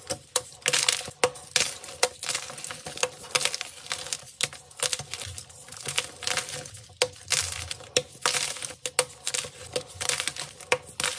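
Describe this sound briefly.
Blocks of crunchy gym chalk snapped and crushed by hand.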